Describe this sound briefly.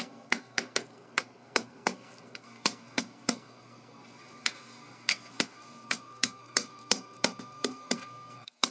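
Small shoemaker's hammer tapping on a leather boot on its last, driving in the lasting tacks.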